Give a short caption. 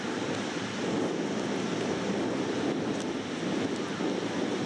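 Wind buffeting the microphone: a loud, rough rumble that swells and eases in gusts.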